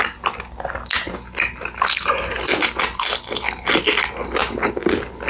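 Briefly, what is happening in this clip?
A person chewing and crunching food close to the microphone, with many short, sharp crunches throughout.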